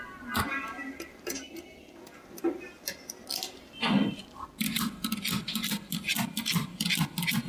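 Small magnetic balls clicking against each other as a sheet of them is rolled up into a tube: a few scattered sharp clicks, then a quick run of many clicks from about four and a half seconds in as the balls snap together.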